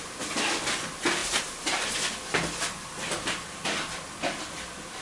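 Domestic cat hiccuping: a quick, uneven series of small, sharp hics, about two or three a second.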